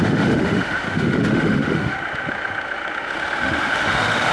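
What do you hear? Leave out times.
Kubota M6040SU tractor's four-cylinder diesel engine running steadily under load while it pulls a rotary tiller through wet paddy mud.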